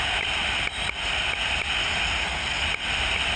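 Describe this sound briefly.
Wind rushing steadily over a helmet-mounted camera's microphone during a parachute descent under an open canopy, with a few faint ticks.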